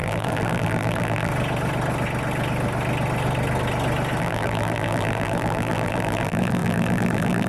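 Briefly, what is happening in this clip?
Diesel engine of a Mahindra compact tractor idling steadily.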